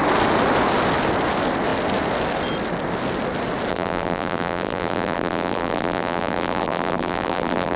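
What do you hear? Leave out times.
Multiplex Blizzard RC model plane in flight, heard from a camera on board.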